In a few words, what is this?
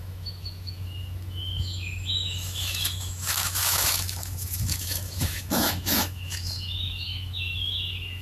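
leaf rustling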